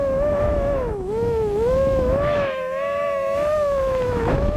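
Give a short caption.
FPV quadcopter's brushless motors whining, picked up by the onboard camera, the pitch rising and falling constantly as the throttle changes.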